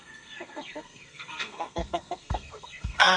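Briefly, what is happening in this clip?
A flock of chickens clucking over and over, in many short, falling calls.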